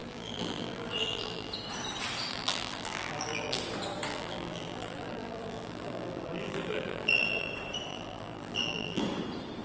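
Table tennis ball being struck back and forth by paddles and bouncing on the table, a string of sharp ringing clicks in two rallies with a short pause between them, over voices in the hall.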